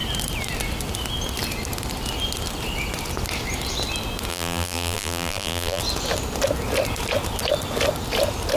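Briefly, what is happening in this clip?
Wood campfire crackling with scattered sharp pops and clicks.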